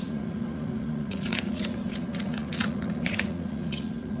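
A baked brownie being broken and handled by hand, its crisp top crust crackling in a scatter of sharp ticks, most of them between about one and three and a half seconds in. A steady low hum runs underneath.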